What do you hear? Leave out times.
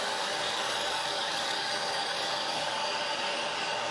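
Mini CNC wood lathe turning a wooden bead, its motor and spindle making a steady whir.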